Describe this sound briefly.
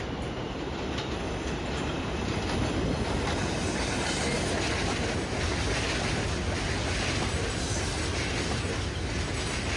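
New York City subway train running into the station.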